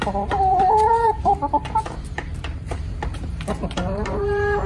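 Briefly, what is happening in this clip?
Backyard chickens clucking.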